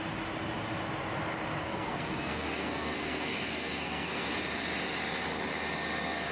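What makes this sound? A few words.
turboprop aircraft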